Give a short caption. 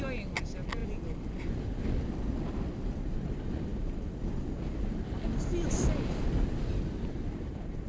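Wind buffeting the microphone of a camera carried in flight under a tandem paraglider.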